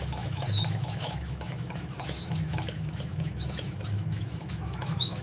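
Hand balloon pump being worked to inflate a long modelling balloon, giving short high squeaks about every second and a half with light clicks in between.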